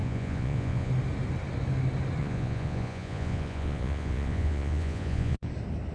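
City street traffic noise: a steady wash of passing cars with a low engine hum that shifts lower partway through. The sound breaks off for an instant a little over five seconds in.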